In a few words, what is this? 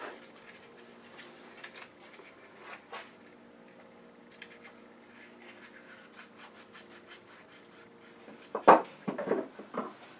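wood rubbing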